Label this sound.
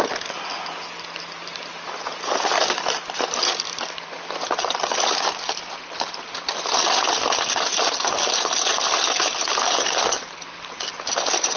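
rustling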